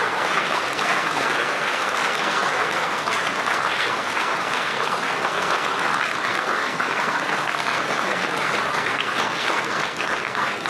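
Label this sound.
applause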